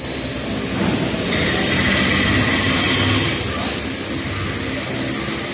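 Heavy tipper lorry passing on the road, a rumbling vehicle noise that swells to its loudest around the middle and then eases off. It comes through the thin, band-limited sound of a CCTV recording.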